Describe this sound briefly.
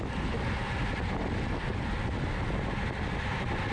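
Wind rushing over a camera microphone on a bicycle ridden at race speed: a steady, loud rumble.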